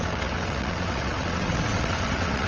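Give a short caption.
Mahindra tractor's diesel engine running steadily.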